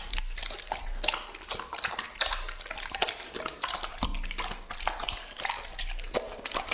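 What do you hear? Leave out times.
Close-up of an English-type Labrador Retriever eating soft steamed food from a plate: continuous wet chewing, smacking and licking, with the food and the dog's mouth knocking against the plate.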